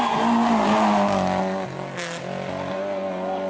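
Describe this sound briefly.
Rally car engines at high revs, pulling hard and changing pitch as the cars come up the stage.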